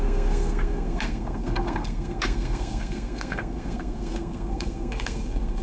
atmosphäre im reisebüro, nachmittags - tastaturklicken, papierrascheln, druckergeräusche
soundmap nrw: social ambiences/ listen to the people - in & outdoor nearfield recordings